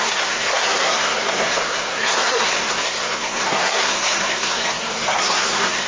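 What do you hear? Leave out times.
Water splashing in a small pool as hands and an inflatable baby float churn the surface.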